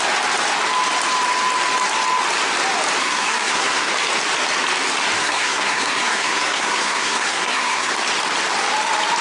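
Audience applauding steadily, a dense even clapping that carries on without a break.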